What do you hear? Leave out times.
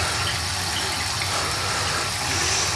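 Tap running into a bathroom sink in a steady stream.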